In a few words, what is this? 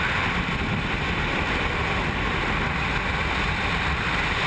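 wind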